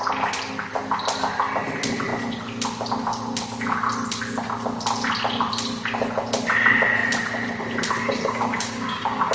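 Experimental live sound performance: a low, throbbing drone under a shifting, watery gurgling texture, with sharp clicks about twice a second.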